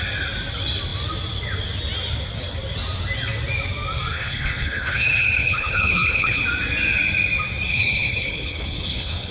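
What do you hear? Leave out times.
Outdoor ambience.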